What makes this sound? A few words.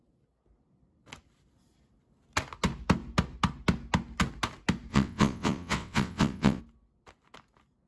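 paper bag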